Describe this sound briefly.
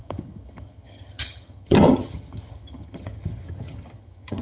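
Pneumatic upholstery staple gun driving 6 mm staples through a vinyl seat cover into a plastic motorcycle seat base. There are about a dozen sharp shots at irregular intervals, with quieter scuffing of the cover being handled between them.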